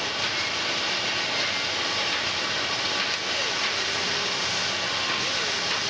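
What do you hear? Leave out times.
Steady, loud hiss of factory-floor machinery noise with faint steady tones running through it.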